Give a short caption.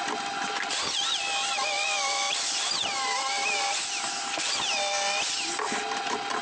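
Angle grinder grinding iron, its high whine dipping and rising in pitch as the disc is pressed into the work, with a few sharp clicks.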